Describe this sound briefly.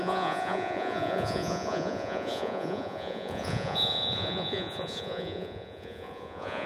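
Basketball being dribbled on a wooden sports-hall floor.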